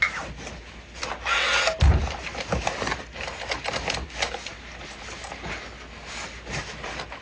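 Scattered small knocks and rustles of things being handled, with a short hiss and then a sharp thump about two seconds in.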